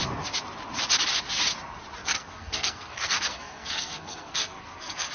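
Footsteps of a person walking on a paved sidewalk, heard close to the microphone as short, crisp scuffs about two or three a second, with some rubbing from clothing or the handheld camera. A low traffic rumble fades out in the first half second.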